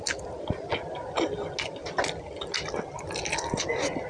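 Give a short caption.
A person eating chicken curry and roti by hand, close to the microphone: chewing and wet smacking mouth sounds, with the squish of roti torn and dipped in gravy. These come as many short, irregular clicks.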